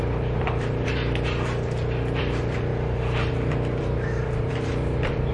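A steady low hum runs throughout, with faint scattered soft ticks and rustles as a pizza slice is pulled from its cardboard box.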